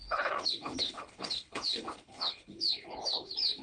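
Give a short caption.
A rooster held by its legs clucking and squawking in alarm, with rapid short high calls throughout and its wings flapping against its handler.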